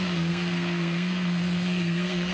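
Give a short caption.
Diesel pickup trucks at full throttle pulling a weight-transfer sled in a 2.6 smooth-bore class pull.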